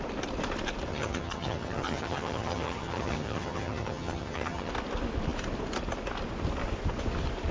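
Mountain bike ridden over a rough grassy track, heard from a handlebar-mounted camera. Steady wind noise on the microphone, with irregular clicks and rattles from the bike jolting over bumps.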